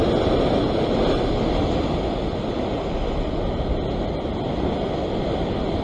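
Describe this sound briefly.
Ocean surf breaking and washing over rock ledges.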